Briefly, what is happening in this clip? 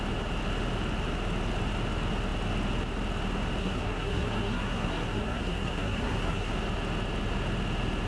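Helicopter in flight heard from inside the cabin: loud, steady engine and rotor noise with a constant high whine.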